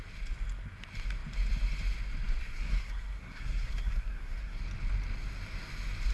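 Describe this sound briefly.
Downhill mountain bike running fast down a dirt trail, heard through a GoPro: a heavy, surging wind rumble on the microphone over tyre and trail noise, with a few sharp clicks and rattles from the bike.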